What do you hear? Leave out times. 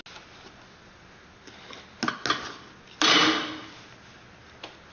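Cobbler's hammer striking the bottom of a welted leather boot: sharp strikes in small groups, some close together in pairs, several with a short ringing tail.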